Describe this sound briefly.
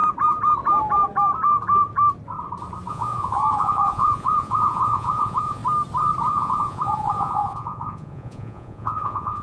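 Zebra doves (perkutut) cooing, several birds calling and answering one another.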